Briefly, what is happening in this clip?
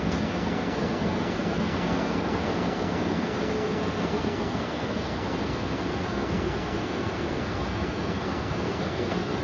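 MBTA Green Line light-rail car running along the track, heard from inside the car: a steady rumble and rush of wheels on rail.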